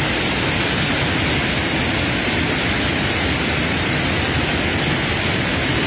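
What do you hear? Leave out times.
Wide river waterfall: a large volume of water pouring over a broad rock ledge and churning into the river below, making a steady, loud rushing noise.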